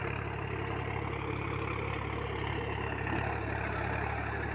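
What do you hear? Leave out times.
Diesel tractor engine running steadily while it works a flooded paddy field on cage wheels, growing gradually louder as it comes closer.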